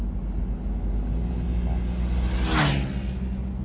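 Car driving on a paved road, heard from inside the cabin: a steady low engine and road rumble. About three seconds in, a brief whoosh with a falling tone passes.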